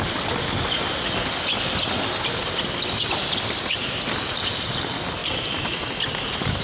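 A group of players' sneakers skipping and landing on a wooden sports-hall floor during high-knee A-skips: many quick, irregular footfalls with short shoe squeaks.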